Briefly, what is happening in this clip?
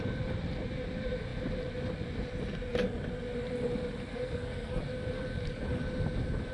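Wind rushing over the microphone of a camera carried on a moving bicycle, with tyre rumble on the paved trail. A thin steady whine runs through it, and a few short knocks come from bumps in the path.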